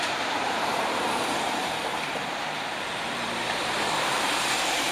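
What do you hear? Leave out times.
Street traffic noise as a Toyotetsu T1000 low-floor tram approaches on street-running track.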